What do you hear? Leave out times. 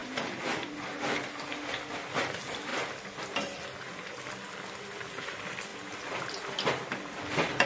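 Batter-coated bread pakoras deep-frying in a kadai of hot oil: a steady sizzle and crackle, with sharp clinks and scrapes of a metal spoon turning them in the pan.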